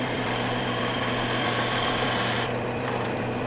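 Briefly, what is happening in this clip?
Wood lathe motor running steadily while a turning chisel cuts the spinning finial, shaping its ball.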